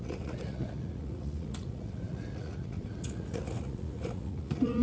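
A few faint, scattered clicks over a low steady room hum, then near the end a girl's voice gives a short squeal that rises sharply in pitch.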